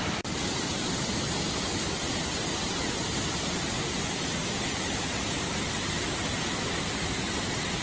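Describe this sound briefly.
Steady rushing of creek water tumbling over rock riffles, cascades and a small waterfall. Its tone shifts slightly a few times.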